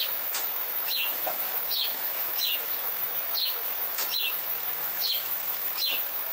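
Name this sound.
bird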